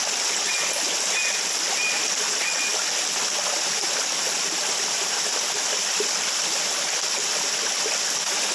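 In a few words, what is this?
ambient noise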